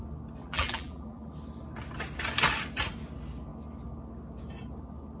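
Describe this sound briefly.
Metal tongs clacking and scraping against a nonstick frying pan as cooked chicken strips are lifted out.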